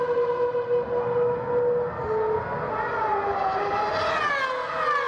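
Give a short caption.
Formula 1 cars' 2.4-litre V8 engines screaming at high revs past the pit straight, one long pass after another.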